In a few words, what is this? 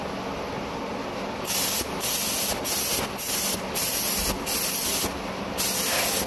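paint spray gun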